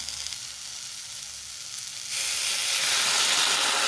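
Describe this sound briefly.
Chopped beet stems and leaves sizzling in butter in a pan.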